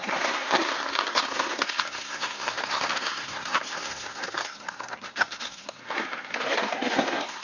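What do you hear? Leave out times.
Pebble gravel poured from a plastic bucket, clattering and rattling down onto gravel in the basin. A few scattered stone clicks come first.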